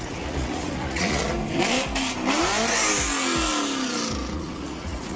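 A car's engine revving hard as it pulls away, its pitch climbing and then dropping in several sweeps between about one and four seconds in, loudest in the middle.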